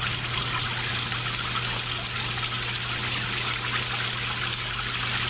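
Water spraying from a hose into a plastic storage tub as it fills, a steady hissing patter with a steady low hum underneath.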